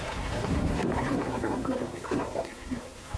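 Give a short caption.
Water sloshing and splashing against the side of a boat as a hooked shark swims and swirls at the surface alongside, swelling and easing in uneven surges.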